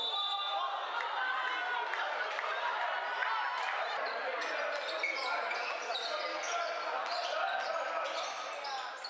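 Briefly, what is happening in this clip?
Basketball game in a sports hall: the ball bouncing on the court under a steady mix of players' and spectators' voices calling out.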